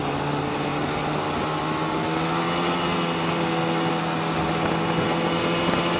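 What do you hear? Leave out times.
Snowmobile engine running under way, its pitch rising and falling as the throttle changes, over a steady rushing hiss.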